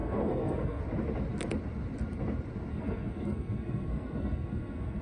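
Running noise of a JR East E257 series 2000 limited-express train heard from inside the passenger car: a steady low rumble of wheels on rail, with a pair of sharp clicks about one and a half seconds in.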